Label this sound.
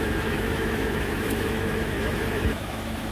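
ambient noise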